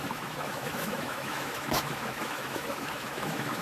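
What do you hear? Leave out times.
Steady rush of a flowing stream, with a few sharp clicks.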